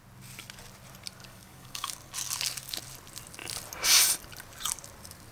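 Biting into and chewing a homemade chicken quesadilla: tortilla crunching in irregular bites, with the loudest crunch about four seconds in.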